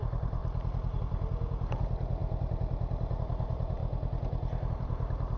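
Big touring motorcycle's engine idling at a standstill, a steady, even pulse with a faint click about one and a half seconds in.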